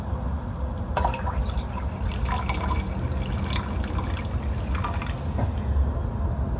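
Liquid trickling and splashing into a glass beaker of gold-bearing solution in uneven spurts as precipitant is poured in, turning the solution dark brown.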